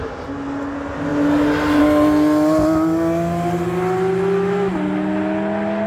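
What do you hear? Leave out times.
Sports cars accelerating hard out of a corner one after another, each engine climbing in pitch and stepping down at upshifts. Two loud passes.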